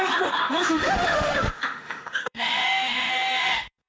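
A sheep bleating once in a long, steady call in the second half, after a person's voice in the first second and a half.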